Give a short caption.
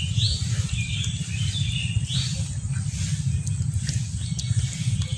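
Rural outdoor ambience.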